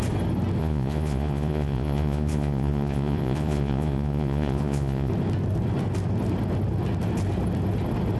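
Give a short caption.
Steady low rumble of tyre, road and engine noise heard from inside a car driving at motorway speed.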